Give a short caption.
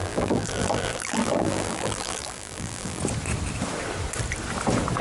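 Oars of a small rowboat dipping and pulling through the water.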